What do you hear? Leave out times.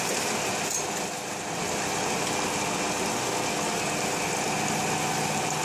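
Ore-separation spiral machine running steadily: an even motor hum with a few fixed tones, over the rush of slurry water swirling in its tank.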